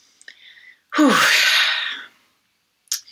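A person's breathy "whew" sigh: a long out-breath, with the voice falling in pitch, starting about a second in. A short click follows near the end.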